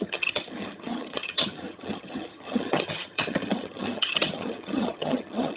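A rubber brayer rolled back and forth over glued cardstock, pressing it flat: an uneven dry rubbing with a few sharp clicks or knocks, the loudest a little under one and a half seconds in and around two and a half seconds in.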